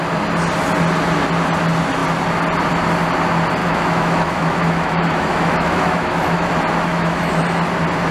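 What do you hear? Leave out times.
Steady road traffic noise, an even rush of passing cars, under a constant low hum.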